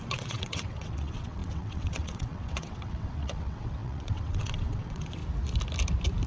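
Low uneven rumble with scattered light clicks and rustles, the clicks thickest and loudest near the end.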